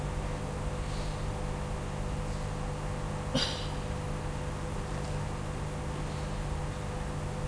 quiet interior station platform
atmos, atmosphere, field-recording, light-rail, metro, quiet, station, suburban, subway, train, train-station, travel, travelling, tube, underground